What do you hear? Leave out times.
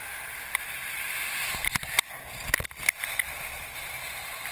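Wind and water rushing past a wakeboarder's camera while he is towed behind a boat, a steady rushing noise.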